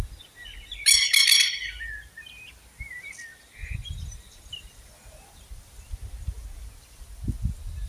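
A bird calling: a short, rapid burst of bright chirping notes about one and a half seconds in, then a few faint chirps.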